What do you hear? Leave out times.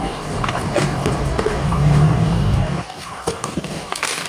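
Small plastic tea-bag pouch crinkling and crackling as it is handled and opened.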